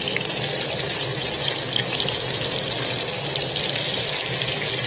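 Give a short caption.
Marinated fish pieces sizzling as they shallow-fry in hot oil in a kadhai.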